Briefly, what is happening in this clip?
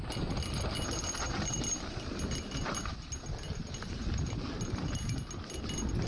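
Mountain bike riding fast down a wet dirt trail: a steady rush of wind noise and tyre noise on the handlebar-mounted camera, with the bike knocking and rattling over bumps.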